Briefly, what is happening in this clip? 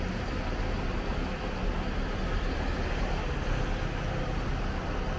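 Steady road traffic noise with a low rumble, vehicles running past.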